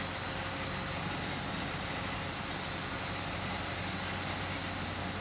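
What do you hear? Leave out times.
Spray-injection pothole patching machine running steadily, its blower driving a jet of chippings and binder out through the boom nozzle, with a steady high whine over a low hum.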